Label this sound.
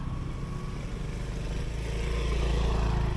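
motor scooter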